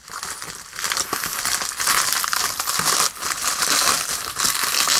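Scissors cutting open a plastic bubble mailer, the plastic crinkling and crackling irregularly as it is cut and handled.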